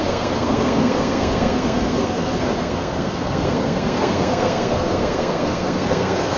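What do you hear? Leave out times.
Ocean surf washing on a beach.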